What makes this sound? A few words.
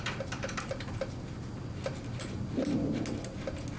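hand handling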